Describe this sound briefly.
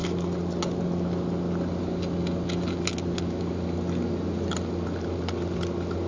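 Two cats crunching dry kibble, a run of small, irregular crisp cracks, over a steady low engine hum.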